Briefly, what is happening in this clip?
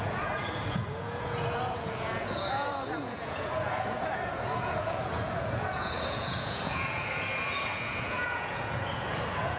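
Basketball game sounds in a large, echoing gym: a ball bouncing on the hardwood court, brief high sneaker squeaks, and players' and spectators' voices calling out.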